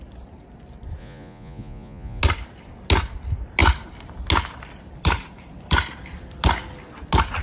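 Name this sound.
footsteps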